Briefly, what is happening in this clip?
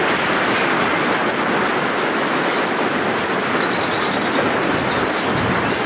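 River water rushing steadily over a stony bed.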